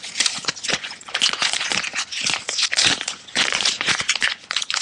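A heavy-duty envelope being torn open by hand, its paper and extra sealing crinkling and ripping in irregular bursts, with the sharpest rips about one and a half and three seconds in.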